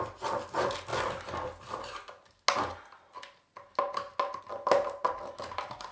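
A metal paint can being worked open by hand: a run of scraping clicks and knocks on the tin lid, with one sharp knock about two and a half seconds in. Through the second half the tin rings with a steady metallic tone.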